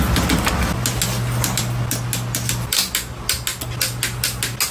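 Ratchet head of a click-type torque wrench clicking rapidly and evenly, about five or six clicks a second, as it is swung back and forth tightening the motorcycle's front-end bolts to torque specification.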